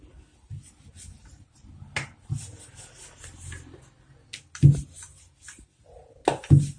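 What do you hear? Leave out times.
Wooden rolling pin rolling out a small round of dough on a marble rolling board, with a soft rolling rub and a few sharp knocks of the pin against the stone.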